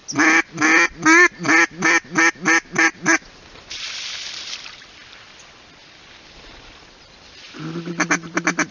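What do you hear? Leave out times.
Duck call blown in three loud strings of quacks, about seven to ten quacks in each string. Between the strings come a short, rapid chatter and two single quacks.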